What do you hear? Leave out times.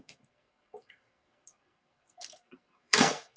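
Adhesive silk-screen stencil being peeled off a chalkboard: a few faint taps and rustles.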